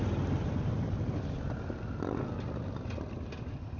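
Harley-Davidson Sportster's air-cooled V-twin running under wind and road noise, its note fading steadily as the bike rolls off the throttle and slows for a red light. A brief rush of noise about two seconds in.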